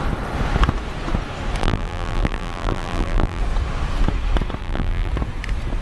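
Wind rumbling on the microphone, with irregular short clicks of footsteps on pavement.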